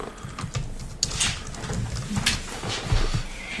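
A computer keyboard and mouse clicking: a few irregular, sharp taps.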